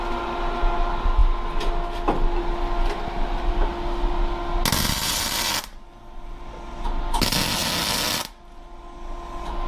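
MIG welder tack-welding a steel angle-iron rotisserie mount to a car's front rail: two welds about a second each, roughly a second and a half apart, over a steady hum.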